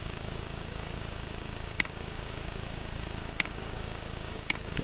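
Three sharp computer mouse clicks, the first about two seconds in and the last near the end, over a steady low background hum.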